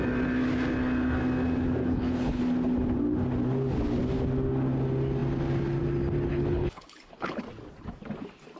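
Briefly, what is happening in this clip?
Motor of a long wooden river boat running steadily at speed, with the rush of wind and water along the hull.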